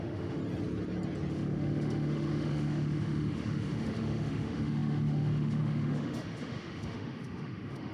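A motor vehicle's engine humming steadily, growing louder and then fading away about six seconds in.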